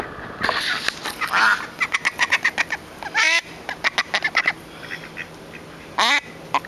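Ducks quacking: a fast run of short quacks, about five a second, with two longer calls that fall in pitch, one in the middle and one near the end.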